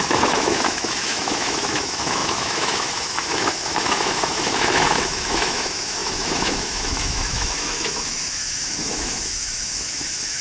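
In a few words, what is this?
tarp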